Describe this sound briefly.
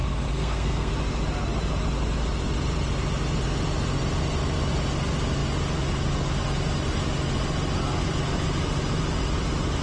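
Helicopter in flight: a loud, steady drone of engine and rotor that does not change.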